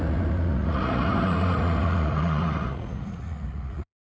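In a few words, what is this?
car engine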